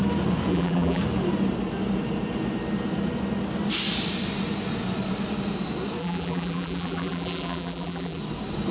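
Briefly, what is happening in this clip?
Inside the passenger cabin of a 2010 MAN Lion's Classic city bus on the move: the MAN E2876 natural-gas engine drones steadily, with tones rising and falling as it drives through its ZF six-speed automatic gearbox.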